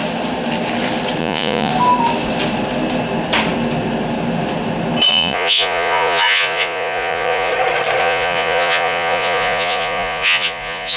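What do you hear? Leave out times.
Clinks and rustles of a cheap barbecue's metal parts and paper packaging being handled on the floor.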